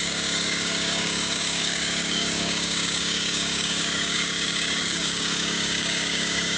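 A small engine running steadily at an even speed, with no change in pitch.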